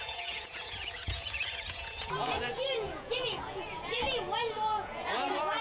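A group of children talking and calling out over one another in high, overlapping voices. About two seconds in, single voices stand out more clearly, rising and falling in pitch.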